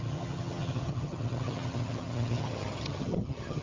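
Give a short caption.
A fishing boat's engine drones steadily as a low, even hum.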